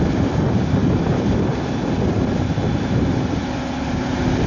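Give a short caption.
Multilift truck's diesel engine running steadily while its hook-lift hydraulic arm lowers a sugar cane bin, a constant hum running under the engine noise.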